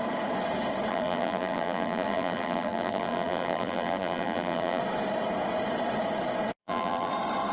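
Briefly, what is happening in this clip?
Homemade waste-oil burner firing a melting furnace, its forced-air blower and flame running with a steady rushing noise and a hum.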